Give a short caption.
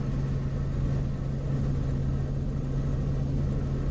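Helicopter in flight: a loud, steady drone of engine and rotor with a constant low hum.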